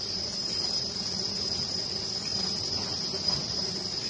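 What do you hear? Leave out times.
Ultrasonic welding machine for non-woven fabric running steadily: a constant high-pitched whine over a low machine hum as the fabric feeds through the welding heads.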